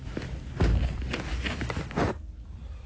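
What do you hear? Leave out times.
Muffled rustling and knocking on a covered phone microphone.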